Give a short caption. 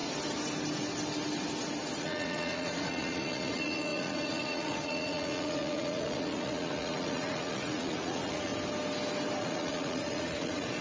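A Chang Feng five-axis CNC wood router's spindle running and milling a curved wooden workpiece: a steady whine over dense cutting noise.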